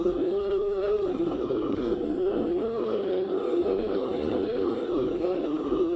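FPV quadcopter's electric motors whining close to the onboard camera, the pitch rising and falling with throttle changes, with a dip about two seconds in and quicker swings in the second half.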